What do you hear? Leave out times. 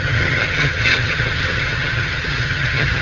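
Edges scraping and hissing over groomed snow during a fast downhill run, with wind rumbling on the camera's microphone.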